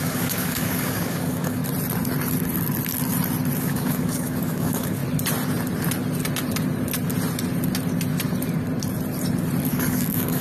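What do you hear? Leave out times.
Garden hose, boosted by a half-horsepower surface pump, spraying water onto vegetable beds: a steady low hum with many scattered crackling ticks.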